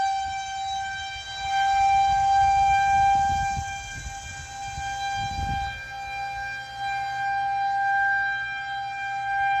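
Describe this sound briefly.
Federal Signal 2001-130 electromechanical outdoor warning siren sounding a steady single-tone wail for a tornado warning, its loudness swelling and fading as the rotating head sweeps round.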